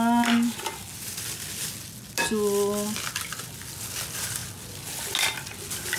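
Raw eggs being cracked against a bowl's rim: three sharp knocks, one about two and a half seconds in and two more near the end. Two short wordless hums from the cook come near the start and right after the first knock.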